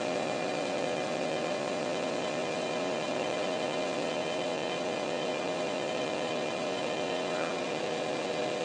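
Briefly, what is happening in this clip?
Steady electrical hum of a CNC pen-plotting machine's stepper motors and drivers while it draws with a fountain pen: many fixed tones held unchanged, with a faint short chirp now and then.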